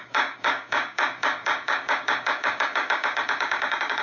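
A ping-pong ball bouncing on a hard table: sharp ringing taps about three a second at first, coming faster and quieter as the ball loses height, until they run together into a rapid patter near the end.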